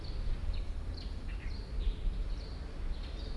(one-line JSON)
{"title": "勝安宮, 五結鄉錦眾村 - In the temple plaza", "date": "2014-07-29 11:30:00", "description": "In the temple plaza, Traffic Sound, Hot weather, Birds", "latitude": "24.70", "longitude": "121.82", "altitude": "5", "timezone": "Asia/Taipei"}